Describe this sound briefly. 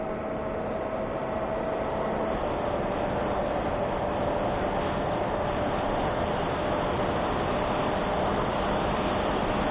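Sonic Modell Reptile S800 flying wing in flight, heard from its onboard camera: the electric pusher motor and propeller give a steady whine over heavy wind rush.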